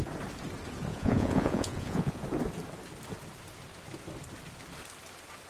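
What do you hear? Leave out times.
Thunderstorm: steady rain with several long rolls of low thunder rumbling over it.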